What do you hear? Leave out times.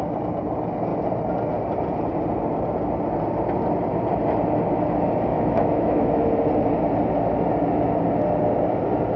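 John Deere CTS rice combine harvester running while harvesting, a steady mechanical drone with a few held tones that grows steadily louder as the machine comes close and passes by.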